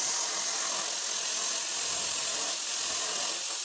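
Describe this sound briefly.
Corded electric drill running steadily as its bit grinds a hole through a ceramic tile, a loud, high, hissing grind.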